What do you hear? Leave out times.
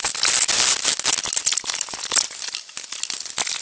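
Irregular clicks, knocks and scrapes of hands working with tools and plastic skirting board, with no steady motor sound.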